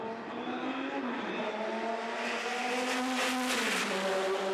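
Chrysler Viper GTS-R race car's V10 engine running at speed on track. Its note dips about one and a half seconds in, grows louder as the car comes close around three and a half seconds in, then drops in pitch as it goes by.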